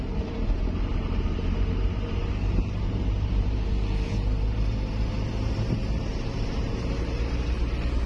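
Engine and road noise inside the cab of a moving vehicle, a steady low hum with the engine note rising slowly in the second half.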